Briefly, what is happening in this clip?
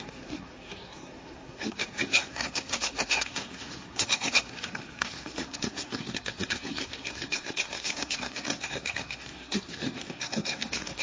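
A knife blade scraping rapidly back and forth over a crocodile's belly skin and scales.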